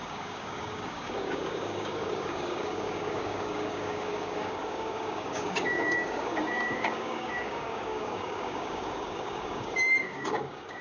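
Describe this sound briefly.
Drilling machine's engine running and changing pitch as it moves under power.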